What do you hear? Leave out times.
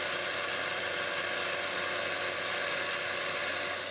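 New Holland tractor engines running steadily under load as they pull an AVR Apache four-row trailed potato harvester and its unloading trailer through the field.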